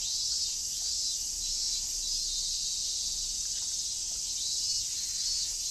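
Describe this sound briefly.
A dense, steady chorus of insects, high-pitched, with a fast pulsing shimmer.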